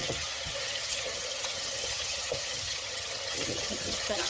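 Oil sizzling steadily as chopped onions, dill leaves and a crushed green chilli, coriander and garlic paste fry in a pot, the garlic being lightly fried. A spatula stirs through it, knocking against the pot a few times.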